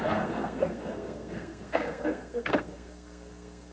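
Studio audience laughter dying away, then a few sharp knocks and clatters as items are handled on a desk, the loudest near the end, over a steady electrical hum.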